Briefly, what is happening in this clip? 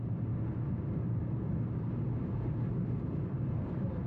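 Car driving at motorway speed: loud, steady road and wind noise.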